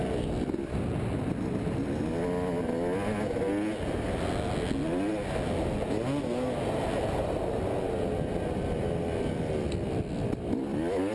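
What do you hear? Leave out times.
Motocross dirt bike engine heard on board, revving hard and falling back as it races the track, its pitch rising again and again as the throttle opens and it runs up through the gears.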